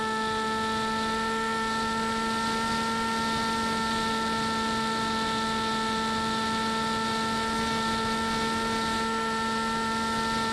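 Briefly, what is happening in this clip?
RC model airplane's motor and propeller running at steady throttle, heard through the onboard camera's microphone: a steady whine holding nearly one pitch, with a hiss of wind noise over it.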